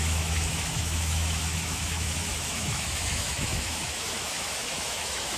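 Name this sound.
vehicle engine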